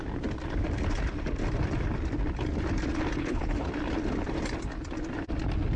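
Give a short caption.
Mountain bike rolling fast down a dirt singletrack: tyre noise on the dirt, with short knocks and rattles over bumps.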